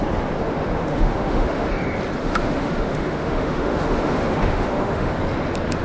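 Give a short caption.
Steady rush of waves washing on the shore.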